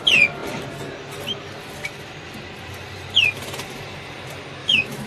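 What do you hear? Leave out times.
A canary bathing in a shallow dish of water, splashing and flapping its wet wings in several longer rushes.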